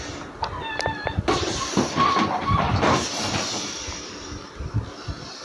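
Plastic clattering and knocks from a toy dump truck being grabbed and pushed across a carpeted floor, the loudest knock a little under one and a half seconds in. There are a few short high-pitched squeaks in the first half.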